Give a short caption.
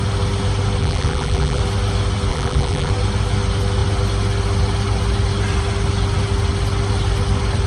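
A steady, unchanging low mechanical hum with two faint held tones above it, from a running motor or machine.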